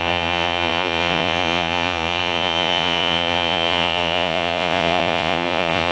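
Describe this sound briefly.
Steady city traffic noise.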